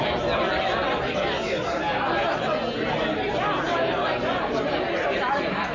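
Many people talking at once: a steady hubbub of overlapping conversation with no single voice standing out.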